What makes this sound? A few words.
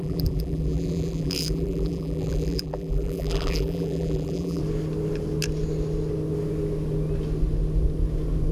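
motor hum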